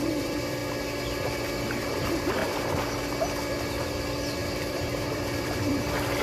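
Steady hum of an above-ground pool's filter pump, with swimmers splashing lightly in the water.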